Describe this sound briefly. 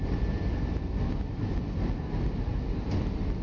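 Airbus A320 cabin noise on the descent for landing: the steady rumble of the jet engines and rushing air, heard from a window seat beside the wing.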